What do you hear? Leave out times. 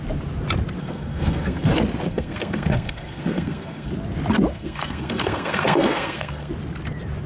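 Scattered knocks and bumps on a fishing kayak over a steady low rumble of wind and water.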